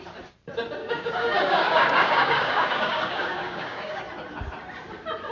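Audience laughing. The laughter swells to a peak about two seconds in, then dies away.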